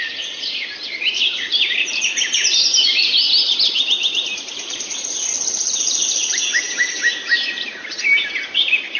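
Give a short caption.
Wild birds singing and calling, many short chirps and trills.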